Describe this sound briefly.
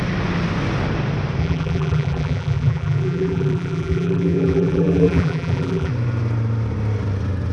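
An old 488 snowmobile's two-stroke engine idles.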